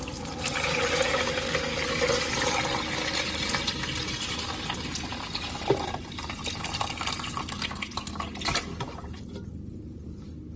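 Purple cabbage water poured from a pot through a strainer into a mixing bowl: a steady pour for the first few seconds that thins to a trickle and drips, then stops near the end. One light knock about six seconds in.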